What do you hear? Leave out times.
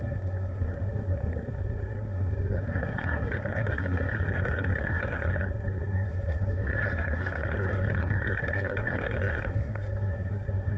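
Steady low rumble of a bicycle ride, tyres rolling on the road with wind on the microphone.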